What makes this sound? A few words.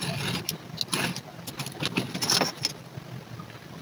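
craft knife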